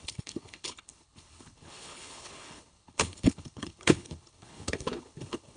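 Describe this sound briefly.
Cardboard box being opened: packing tape slit and torn.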